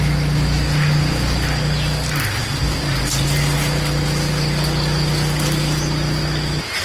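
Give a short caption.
Insects buzzing steadily on one high note.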